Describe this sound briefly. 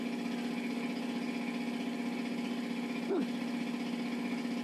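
Steady mechanical hum of a running motor or engine, one droning pitch with its overtones. A few brief sharp sounds stand out over it.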